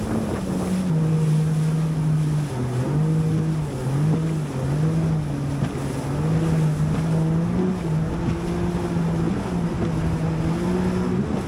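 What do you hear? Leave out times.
Jet ski engine running under way, its pitch rising and falling with the throttle and held steady for stretches, over wind and water rush.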